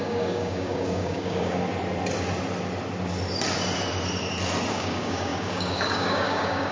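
Badminton rally: several sharp racket hits on the shuttlecock and short high squeaks of court shoes on the floor, over a steady low hum.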